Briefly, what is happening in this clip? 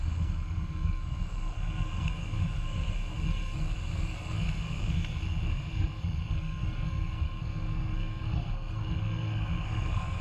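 Kawasaki Ultra 150 jet ski's three-cylinder two-stroke engine running at a steady cruise, with a heavy low rumble and faint steady whine underneath.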